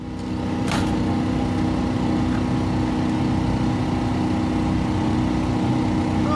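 An engine running steadily at idle, a low even hum, with one sharp click about half a second in. Just before the end a drawn-out pitched voice-like sound begins, bending in pitch.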